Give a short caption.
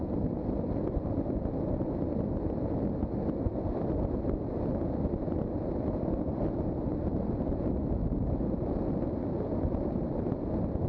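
Steady wind rush buffeting a camera microphone on the rear decklid of a Dodge Stealth at driving speed, with the car's road and tyre noise underneath.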